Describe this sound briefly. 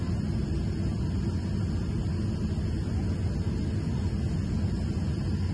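Steady cabin noise of an airliner on approach to land, heard from a window seat by the wing: a loud, even low rush of engines and airflow.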